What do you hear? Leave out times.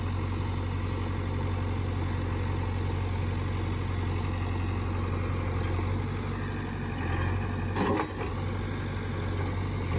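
JCB backhoe loader's diesel engine running steadily under the hydraulic digging work, with a deep hum throughout. A few sharp knocks and scrapes of rock come as the backhoe bucket works the stony bank.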